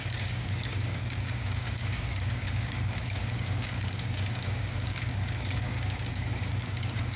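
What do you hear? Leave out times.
Frateschi HO-scale model train running past: a steady low hum under rapid clicking of the wagons' metal wheels over the track.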